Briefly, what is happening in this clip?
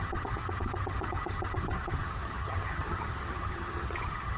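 Underwater recording.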